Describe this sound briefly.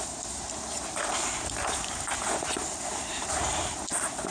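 Footsteps crunching on packed snow: irregular, light steps with small scattered clicks.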